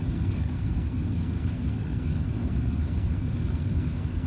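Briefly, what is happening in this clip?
Steady low cabin rumble inside an Airbus A380-800 on its descent: engine and airflow noise carried through the fuselage, even and unbroken.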